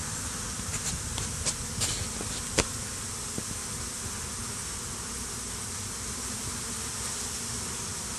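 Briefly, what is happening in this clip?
Honey bees buzzing in a steady hum around a hive stand.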